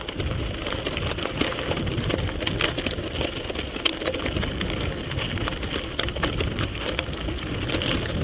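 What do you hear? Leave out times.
Mountain bike running fast downhill over a loose gravel and stone track: a steady rumble of tyres on the stones, with many short clicks and knocks from the bike rattling over the rough surface, and wind buffeting the microphone.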